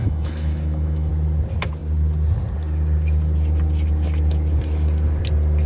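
A steady low machine hum, with scattered light clicks and taps from hand work as screws are threaded into a jet ski's carburetor assembly.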